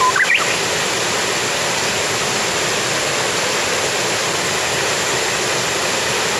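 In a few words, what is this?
stream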